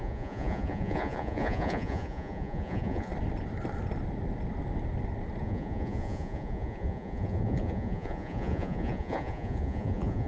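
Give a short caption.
Wind buffeting the microphone of a handlebar-mounted camera on a moving bicycle, with tyre and road rumble.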